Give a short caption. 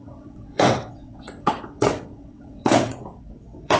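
Clear plastic bag and wrapping crinkling and rustling as plastic food containers are unwrapped and handled, mixed with sharp clicks and knocks of the hard plastic containers and their clip-on lids. Later comes a quick run of about five clicks.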